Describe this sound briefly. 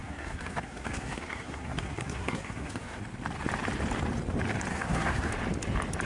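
A 2022 YT Capra mountain bike running fast down a dirt singletrack: a steady rush of tyre and trail noise with the bike rattling, swelling and easing in surges as the ride goes on.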